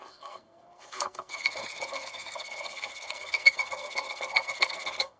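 A steel flat file rasping over the edge of a wooden workpiece held in a bench vise. It runs as one unbroken scraping run that starts about one and a half seconds in and cuts off sharply near the end, with a few lighter scrapes before it.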